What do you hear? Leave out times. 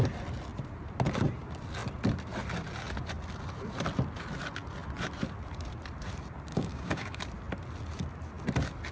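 Scattered short knocks and taps at irregular intervals, a few of them sharper than the rest, from a bowl and utensils being handled while slime is mixed.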